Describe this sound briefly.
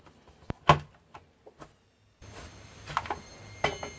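Plastic clicks and knocks as a FRITZ!WLAN Repeater 300e is handled and plugged into a power strip.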